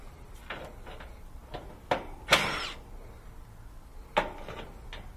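Cordless drill/driver spinning off the nuts that hold a condenser fan motor to the unit's top grille: several brief whirs and clicks, the loudest about two and a half seconds in.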